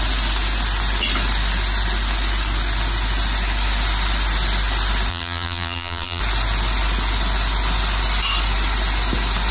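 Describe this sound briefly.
Chicken pieces sizzling as they fry in a non-stick frying pan, a steady hiss with a few light clicks here and there.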